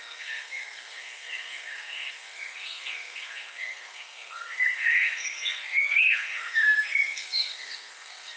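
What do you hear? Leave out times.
Birds chirping and calling in busy bursts of short, quick notes, with a steady faint hiss behind them.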